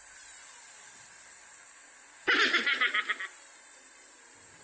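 A person laughing briefly: a quick run of about seven pulses lasting about a second, about two seconds in, over a faint steady hiss.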